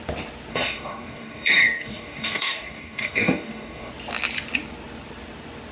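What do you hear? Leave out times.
Coffee drinks being poured into a drinking glass: cold-brew concentrate, milk and coffee creamer. Short pours come between clinks and knocks of bottles, caps and cartons on the counter and against the glass.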